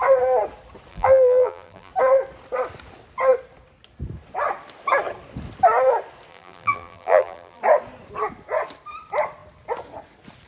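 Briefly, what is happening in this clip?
Hog dogs barking over and over, baying a wild hog.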